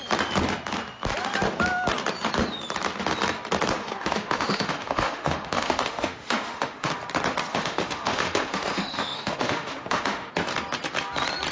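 A large stockpile of consumer fireworks going off all at once inside a burning garage: a continuous barrage of rapid, irregular bangs and crackles.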